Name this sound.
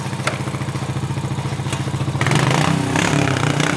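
ATV engine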